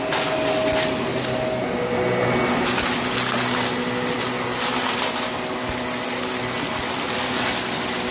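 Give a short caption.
Shark Navigator upright vacuum running steadily with its brush roll on carpet, crunching and crackling with many small clicks as it sucks up fine dirt and grit.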